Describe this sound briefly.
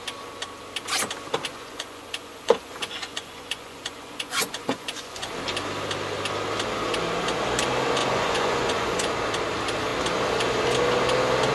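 Car cabin noise of engine and tyres while driving. It fades as the car slows to a near stop.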